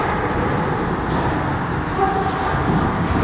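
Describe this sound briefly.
Ice hockey game sounds in a rink: a steady noisy background of skates and arena hum, broken by several sharp clacks of sticks, puck or boards.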